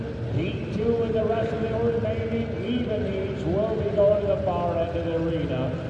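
A man talking over a public-address loudspeaker.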